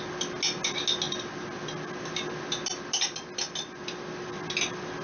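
A spoon scraping and clicking against the inside of a pesto jar as the last of the sauce is scooped out, in irregular clusters of short clicks and scrapes.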